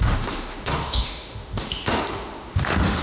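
Squash ball being struck by rackets and hitting the court walls during a rally: about five sharp knocks at uneven intervals.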